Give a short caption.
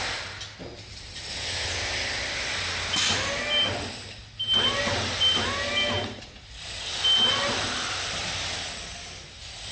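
Construction work noise.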